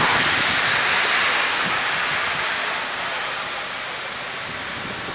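Heavy rain pouring onto wet pavement, a dense steady hiss that slowly grows quieter.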